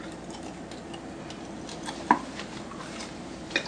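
A person chewing a sticky, chewy cuttlefish-and-peanut brittle snack with closed mouth: faint wet mouth clicks, a sharper click a little over two seconds in and another near the end.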